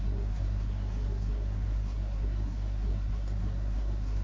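Steady low hum with a stack of overtones, and a few faint, scattered computer-mouse clicks as layers are selected.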